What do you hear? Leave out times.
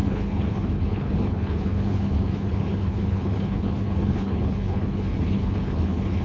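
Inside a city bus on the move: the Scania K250UB's rear-mounted diesel engine drones steadily over road and body noise.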